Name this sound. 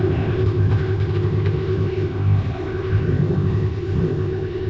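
race car engine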